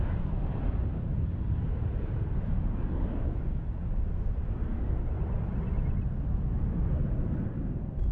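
Jet airliner departing, its engines making a loud, steady low-pitched noise with no clear tone. The noise shifts abruptly near the end.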